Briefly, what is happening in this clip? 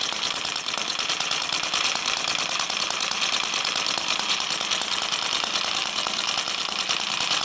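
Homemade water-jacketed single-cylinder model engine running steadily, with a rapid, even firing beat and a light mechanical clatter.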